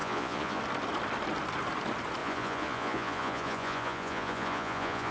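Soft steady rain falling: an even hiss with faint scattered drop ticks.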